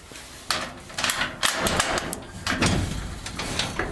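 Sectional garage door rolling up in its tracks, rattling and clattering, louder from about two seconds in.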